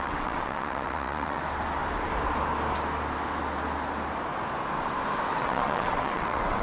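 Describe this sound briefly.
Street traffic passing, with a steady hiss of car tyres.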